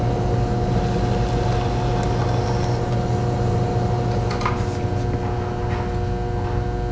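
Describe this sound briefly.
Electric pottery wheel motor running with a steady hum.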